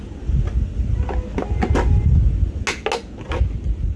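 Clear plastic packaging tray and cardboard box being handled and pulled apart: scattered crinkles and clicks, with two sharp plastic cracks close together about two and a half seconds in.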